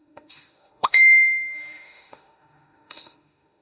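Two sharp knocks about a tenth of a second apart, the second the loudest and ringing on with a clear single tone that fades over about a second: a cricket ball striking hard in a practice net.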